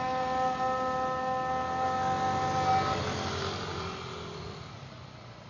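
A steady, siren-like tone held on one pitch over the noise of road traffic, stopping about two and a half seconds in. The traffic noise then fades away.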